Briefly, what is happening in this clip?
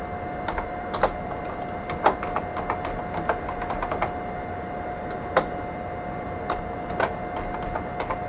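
Typing on a computer keyboard: irregular key clicks, some in quick runs, with short pauses between words. A steady faint whine runs underneath.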